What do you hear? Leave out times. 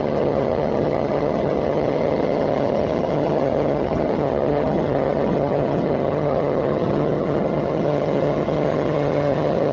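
Motorcycle engine running at a steady cruise of about 40 mph, with wind and road noise, its pitch drifting slightly up and down.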